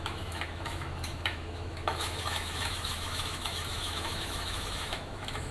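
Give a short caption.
Steel spoon stirring melted soap base in a small steel pot set in a water bath, with faint scrapes and a few light clinks against the pot. A steady low hum runs underneath.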